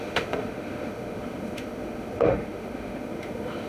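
A glass whiskey bottle set down on a wooden bar top with one sharp knock about halfway through, after a couple of faint clicks as it is handled.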